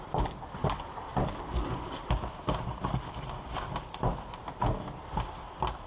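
Irregular knocks and taps, roughly two a second, as rubber skull castings are rubbed with a rag and pressed and shifted on the work table to wipe off the stain.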